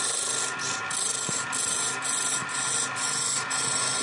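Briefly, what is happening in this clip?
Wood lathe running with a steady motor whine while a turning tool scrapes the spinning red wood in dense repeated strokes.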